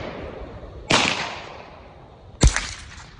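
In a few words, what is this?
rifle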